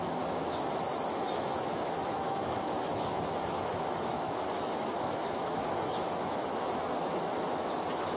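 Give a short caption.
Woodland ambience: small birds singing in runs of short, high chirps over a steady background hiss.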